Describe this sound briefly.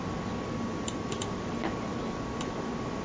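Buttons of a Philips Momentum (SPK9314) wired gaming mouse clicking: light, sharp clicks, often in quick pairs or threes like double-clicks, with pauses between them.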